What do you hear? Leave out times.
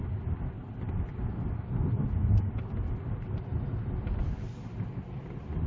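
Cabin noise of a 2005 Mercedes-Benz SLK driving at road speed: steady engine hum under tyre and road rumble.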